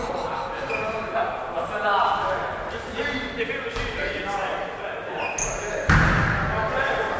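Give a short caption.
BMX bikes riding and landing on a concrete bowl in a large echoing hall: scattered knocks and thuds.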